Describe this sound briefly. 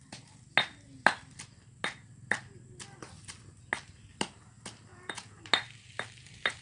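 Pestle pounding garlic and chilies in a stone mortar.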